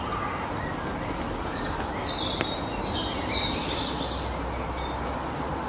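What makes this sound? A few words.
bird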